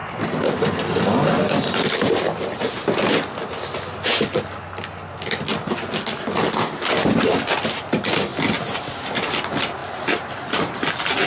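Cardboard shipping box being opened by hand: its flaps are pulled up and bent back, making a run of irregular crackles, scrapes and knocks that stops shortly before the end.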